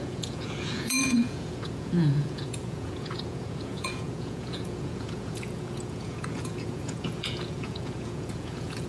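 Close-miked chewing of a grilled meal, with soft wet mouth clicks and smacks. A sharp ringing clink of cutlery or glass comes about a second in, and there are two brief low hums near the start.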